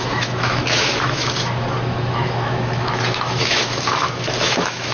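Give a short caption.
Clear plastic bags and plastic pen packaging crinkling and rustling as they are handled, with many short crackly clicks over a steady low hum.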